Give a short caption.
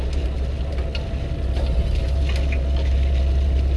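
Boat engine running steadily, a loud low drone with a faint steady whine above it, while a hand-cranked line reel is wound, giving faint scattered clicks.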